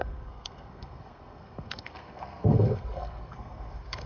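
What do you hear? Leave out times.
Paddle strokes from a packraft.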